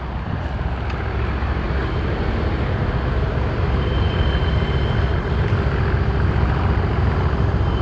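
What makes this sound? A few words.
diesel locomotive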